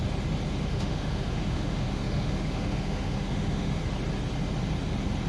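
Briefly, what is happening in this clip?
A truck engine idling steadily, a low even hum.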